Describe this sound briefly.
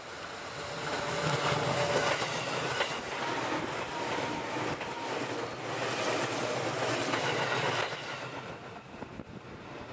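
A JR 211-series electric multiple unit passing close on a curve, its wheels rumbling and clattering over the rails.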